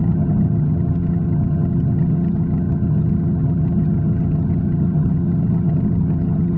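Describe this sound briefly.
Yamaha XT 600's single-cylinder four-stroke engine running under way at a steady speed, heard from the bike itself.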